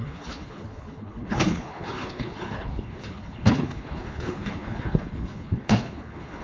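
BMX bike riding on a concrete skatepark bank: tyres rolling, with three sharp thumps of the wheels landing about two seconds apart and a few lighter clacks in between.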